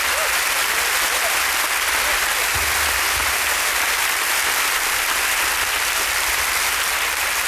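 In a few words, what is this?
audience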